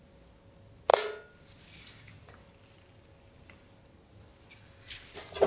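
A single sharp clink with a short ring about a second in, then a few faint small taps, and handling noise that grows near the end as the semicircular board is lifted off its hanging pin.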